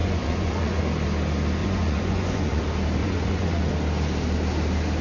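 Steady low hum of garment-factory machinery, an even drone with no breaks or changes.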